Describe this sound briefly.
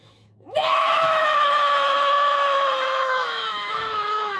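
A woman screaming.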